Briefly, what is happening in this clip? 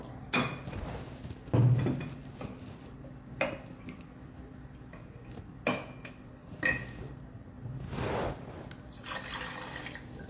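Wooden spoon knocking and scraping against a non-stick pot as raw chicken pieces are stirred, with scattered sharp clicks.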